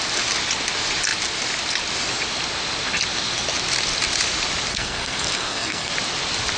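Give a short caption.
A burger being eaten from its foil wrapper: scattered soft clicks and crinkles of the foil being handled.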